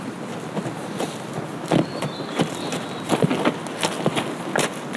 Horse, Santorini, Grecja - (57) BI Horse - close encounter
Binaural recording of a horse, that was so daredevil, he eventually defeated phonographer and I had to move few steps back.
ZoomH2n, Roland CS-10EM
18 November 2016, 11:05